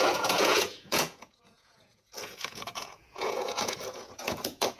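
Fingerboard rolling on a desktop ramp, its small wheels rumbling, broken by sharp clacks of the board hitting the ramp: one about a second in and several more near the end.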